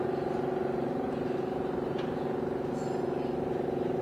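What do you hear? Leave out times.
Steady engine drone.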